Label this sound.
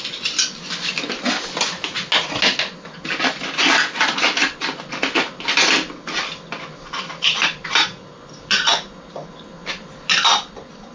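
glass jar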